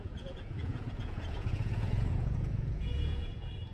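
A motor scooter passing close by, its engine growing louder to a peak about two seconds in and then fading, amid people's voices on the street.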